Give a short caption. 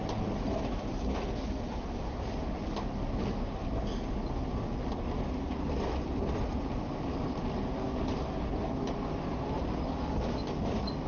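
Hong Kong double-decker electric tram running along its street track, heard from on board: a steady low rumble of the tram and its wheels on the rails, with light rattles and clicks.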